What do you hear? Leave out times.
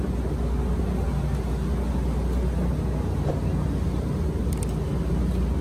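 A steady low engine drone runs throughout.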